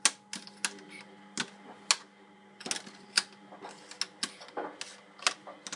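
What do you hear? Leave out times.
Plastic magnetic fridge letters being moved about on a fridge door: quick, irregular clicks and taps as the letters are picked off and snapped back onto the metal, some sharp and loud.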